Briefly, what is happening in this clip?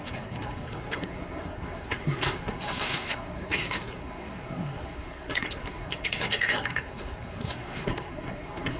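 Irregular plastic and metal clicks, snaps and knocks from handling a hand-press button maker. Dense clicking comes first as the purple plastic mold is fitted onto its metal post.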